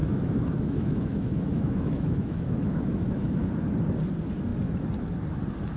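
Low, steady rumble of a twin-engine business jet on final approach to land, mixed with wind on the microphone.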